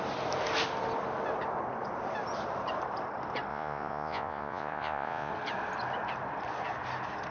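Waterfowl calling in a steady chatter, with short higher calls scattered through it and one louder call about half a second in.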